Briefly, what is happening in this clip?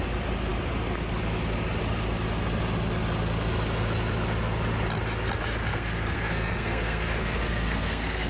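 Night-time outdoor ambience in a highway service-area car park: a steady low engine hum from idling vehicles under a heavy low rumble.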